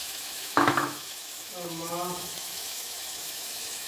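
Hot oil sizzling steadily as chopped tomatoes fry with onions and spice masala, stirred with a plastic spatula. A sudden loud burst about a second in, and a short voice sound about two seconds in.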